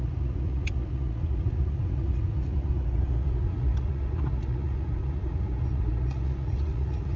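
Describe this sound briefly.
Steady low rumble of a car engine idling, heard from inside the cabin, with a few brief sharp clicks over it.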